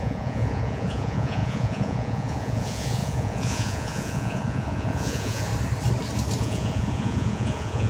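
Carrier 58PAV furnace's circulating blower running steadily, a low hum with a rush of air. This is the blower-on period after power-up that the control's 1-2 flash signals; the inducer is not yet running.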